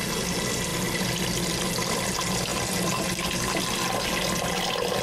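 Water pouring from a glass pitcher into a stainless steel pressure cooker pot, a faint steady trickle.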